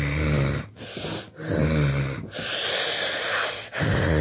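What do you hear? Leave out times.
Three low, rasping growls, the last one the longest.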